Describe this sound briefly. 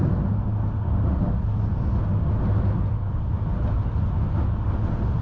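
Tram running along the track, heard from inside the car at the rear window: a steady low rumble with a few faint clicks.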